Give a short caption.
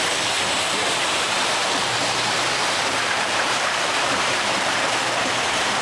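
Steady machinery din from a running automated container-handling line, an even rushing noise.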